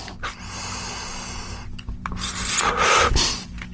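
A faint, slow draw of breath through a Crafty Plus portable vaporizer, then a breathy exhale of the vapour about three seconds in.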